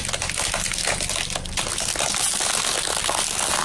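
Dense, continuous crunching and crackling as a car tyre rolls over and crushes brittle objects, with a steady low hum underneath.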